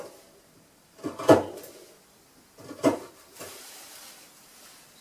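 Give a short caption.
Hand-pushed chisel paring very hard keyaki (Japanese zelkova) wood.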